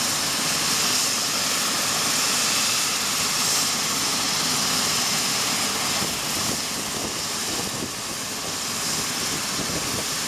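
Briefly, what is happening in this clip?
MBB/Kawasaki BK 117 helicopter's twin turbine engines running steadily on the ground with the main rotor turning: a constant high turbine whine over the rotor's chop, without change in level.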